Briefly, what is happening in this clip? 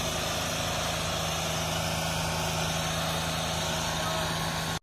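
The diesel engines of a John Deere and a Sonalika tractor running hard under load as they pull against each other in a tug-of-war. The engines make a steady drone over a broad rushing noise, slowly growing louder.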